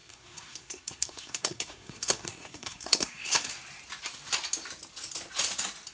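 A toy poodle's claws clicking on a hard laminate floor as it runs, a rapid, irregular patter of clicks that is busiest in the middle.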